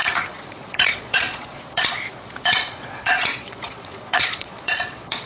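Spoon clinking and scraping against a glass mixing bowl while stirring diced tomatoes and olive oil: a string of faint, irregular clicks, about two or three a second.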